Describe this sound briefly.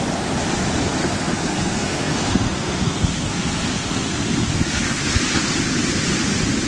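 Ocean surf breaking and washing ashore.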